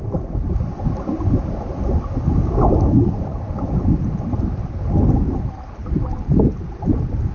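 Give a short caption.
Muffled underwater rumble and sloshing of water around a submerged action camera in wave surge, swelling and easing unevenly.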